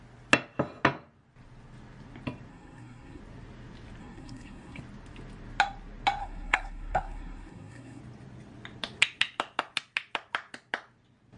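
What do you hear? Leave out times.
Kitchen handling sounds: a knife tapping and scraping chopped pickled radish into a ceramic bowl, ceramic dishes knocking and clinking as food is scraped onto a plate.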